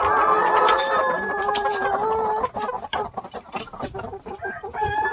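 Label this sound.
chicken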